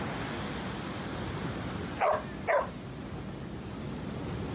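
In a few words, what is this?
dog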